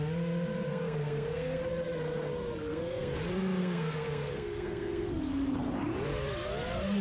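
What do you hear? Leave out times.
Small FPV drone's electric motors and propellers whining loudly, the pitch sliding up and down again and again as the throttle changes.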